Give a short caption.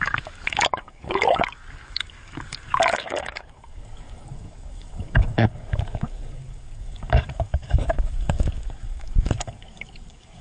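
Seawater heard from a camera held under water: a muffled, shifting wash of moving water broken by irregular sharp clicks and knocks.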